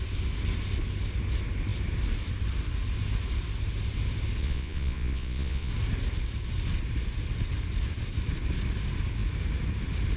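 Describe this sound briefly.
Steady low rumble of a Suzuki GSF1250S Bandit's inline-four engine under way, heavily overlaid by wind rushing over the camera microphone at road speed.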